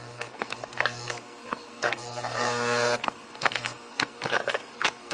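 Lionel 2020 turbine toy locomotive's worm-drive electric motor humming in several short starts and stops with a whine about one and a half seconds in, amid irregular clicks and gear chatter. The engine lurches and sticks instead of running smoothly, which the repairer puts down to the worm drive pushing the drive wheels sideways onto sticky grease.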